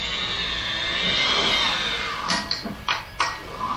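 A steal hand truck being tilted back and handled: a quick run of four or five sharp metal clanks past the middle, over a steady background.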